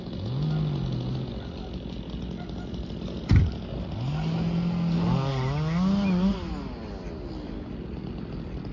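A small engine revving in short goes, its pitch rising, holding and falling: briefly about half a second in, and longer from just before the middle. A single sharp knock just before halfway is the loudest sound.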